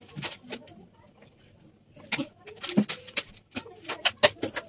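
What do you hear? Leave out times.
Washing up: steel bowls and pots clanking and knocking against one another.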